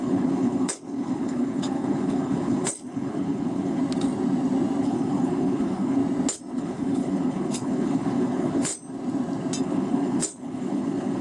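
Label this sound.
hammer on anvil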